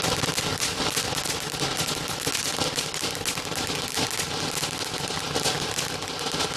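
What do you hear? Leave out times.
Consumer ground fountain fireworks spraying sparks with dense rapid crackling and popping.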